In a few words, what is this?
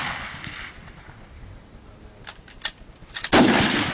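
rifle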